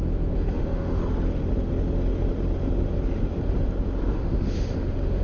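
BMW R 1250 GS Adventure's boxer-twin engine running steadily at cruise through a Remus Hawk slip-on silencer, with a brief hiss about four and a half seconds in.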